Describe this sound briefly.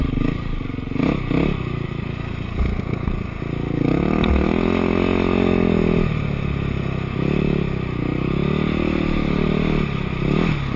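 Dirt bike engine running as the bike rides through sand, its pitch rising and falling in long swells as the throttle is opened and closed, with scattered knocks and clatter from the bike.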